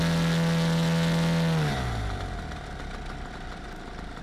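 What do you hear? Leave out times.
Lazair ultralight's twin small two-stroke engines and propellers while taxiing: the throttle is opened and closed several times, the engine pitch rising and falling with each burst.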